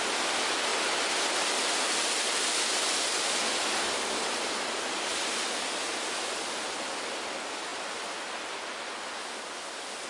Stormy weather and strong wind
Today there was an extreme storm that motivated me to record the resulting soundscapes in a mini-recording-session...